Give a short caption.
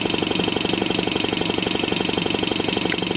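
Stirling engine generator running steadily under load, with its fan spinning.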